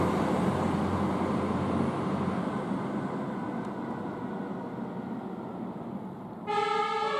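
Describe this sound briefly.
A fire engine on an emergency run.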